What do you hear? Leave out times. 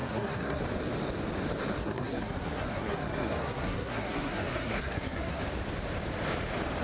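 Steady wind rushing over a helmet camera's microphone as a skydiver descends under an open parachute canopy.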